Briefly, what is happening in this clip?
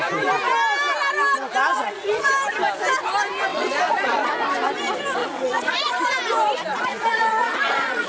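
Crowd chatter: many voices, mostly children's, talking and calling out at once in a dense, unbroken babble.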